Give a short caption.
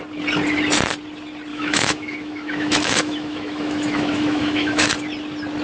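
Stick (arc) welder's arc being struck briefly against a steel post.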